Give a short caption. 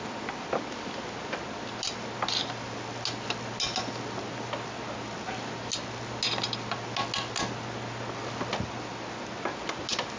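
Irregular metal clicks and ticks, single and in quick little clusters, from a T-handle Allen wrench working the socket screws of an electric motor's drive-end flange. The screws are being snugged up in turn to draw the plate down evenly and reseat the new drive-end bearing.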